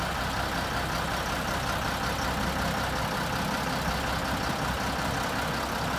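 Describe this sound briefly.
1993 GMC TopKick diesel truck engine idling steadily while it drives the hydraulic hoist that lifts the dump bed.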